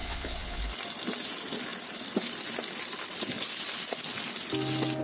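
Spice-coated mutton pieces sizzling in hot oil and butter in a frying pan as more pieces are dropped in: a steady sizzle with scattered crackles and spits.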